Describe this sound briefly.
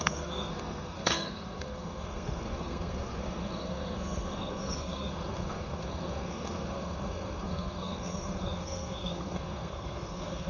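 Honeybees buzzing in a steady hum around an open Layens hive, with a few light knocks as the wooden frames are handled.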